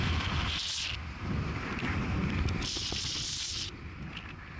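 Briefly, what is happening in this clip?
Wind and road noise on a camera microphone mounted outside a moving car, with crackling buffets on the microphone.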